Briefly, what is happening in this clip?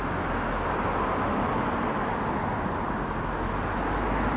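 Road traffic passing close by.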